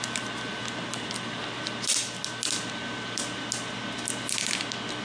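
Clear plastic sleeve crinkling and clicking as it is handled and slid off a phone's box, in scattered sharp crackles, loudest about one and a half seconds in and again near the end, over a steady background hum.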